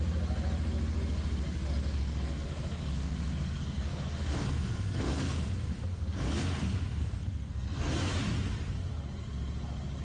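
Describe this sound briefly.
Royal Enfield Continental GT 650's 648 cc parallel-twin engine on its stock exhaust, idling just after a cold start.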